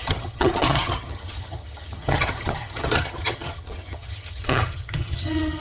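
Cardboard box and packaging rustling and knocking as a boxed coffee machine is lifted out of its shipping carton, with a hard thump about three-quarters of the way through. A short steady tone sounds near the end.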